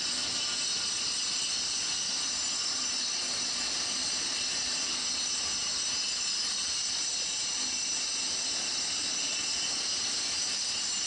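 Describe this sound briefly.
A metronom double-deck passenger train rolling slowly past, its wheels giving a steady, high-pitched squeal made of several tones at once, over the noise of the coaches running on the rails.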